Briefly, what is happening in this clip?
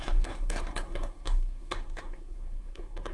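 Small clicks, taps and scrapes of AIO cooler mounting hardware being fitted and secured by hand around a CPU socket inside a PC case, with low bumps and rumble as the case is handled.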